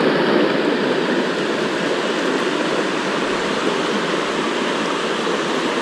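River current flowing past in the shallows: a steady rush of moving water.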